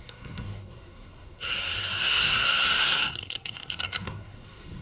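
Cordless impact driver driving a flathead screw into a small wooden latch tab: a few light clicks, then the driver runs loudly for about a second and a half, followed by about a second of rapid clicking as the screw seats.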